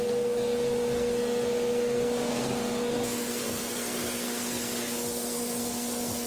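Drywall texture-spray rig running: a steady motor hum with air hiss from the hopper gun and hose, the hiss growing louder about three seconds in.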